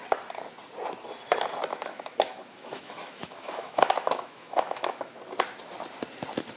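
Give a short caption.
Hard plastic clicking, knocking and scraping in irregular bursts as plastic divider strips are worked into the slots of a small plastic turtle tank's filter compartment.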